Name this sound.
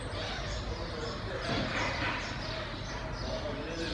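birds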